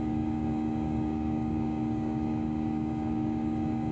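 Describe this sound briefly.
Steady in-cabin drone of a Boeing 737's turbofan engines in flight: a constant rushing noise with a strong, even hum and fainter steady tones above it.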